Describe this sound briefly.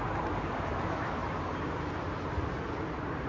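Steady outdoor background rumble.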